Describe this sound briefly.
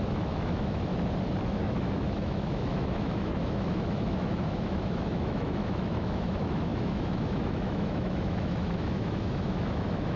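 Cessna 185's piston engine and propeller running steadily in level flight, mixed with heavy wind rush over an outside-mounted microphone.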